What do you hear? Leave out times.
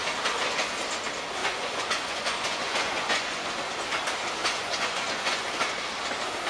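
Freight cars rolling past, the wheels clicking again and again over rail joints in a steady rumbling clatter.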